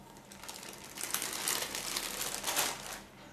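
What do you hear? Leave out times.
Thin clear plastic food bag rustling and crinkling as food is lifted out of it.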